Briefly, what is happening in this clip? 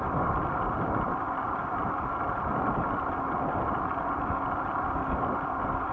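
Steady, muffled road and wind noise of a bicycle rolling along asphalt, with three sharp clicks.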